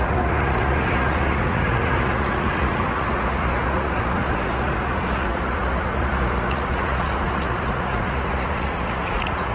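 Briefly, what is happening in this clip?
Steady outdoor background noise with a faint hum, and a few faint clicks from a small fishing reel being handled.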